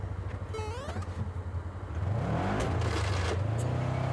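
Side-by-side UTV engine running at a low idle, then revving up louder about two seconds in as the vehicle pulls away, with a couple of brief clatters.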